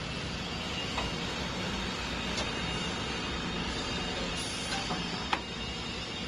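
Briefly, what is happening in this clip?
Solder wire extruder running: a steady mechanical whir and hum.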